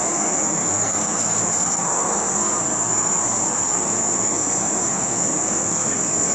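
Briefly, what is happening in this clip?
Insects trilling in one continuous, steady high-pitched drone.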